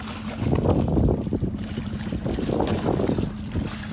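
Hooked fish thrashing and splashing at the surface beside a small inflatable boat, in two spells of splashing, over a steady low hum.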